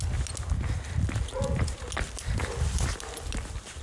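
Footsteps of a person walking while holding a phone, low thuds about twice a second mixed with sharp clicks and rubbing of the microphone against hand and clothing.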